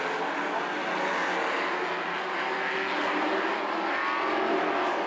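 A pack of dirt-track race trucks lapping a dirt oval, several engines running hard together. Their overlapping engine notes rise and fall steadily.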